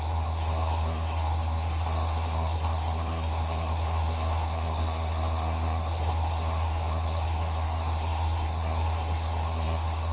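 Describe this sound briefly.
Cessna 172SP's four-cylinder Lycoming IO-360 engine and propeller droning steadily in flight, heard from inside the cabin: a loud, even low hum that holds unchanged throughout.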